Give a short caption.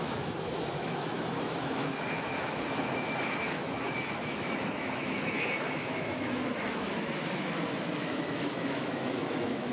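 Twin turbofan engines of an Airbus A330 at takeoff thrust as it climbs out after lift-off.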